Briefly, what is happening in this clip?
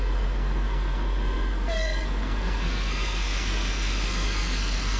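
Locomotive running steadily as it moves off on its own.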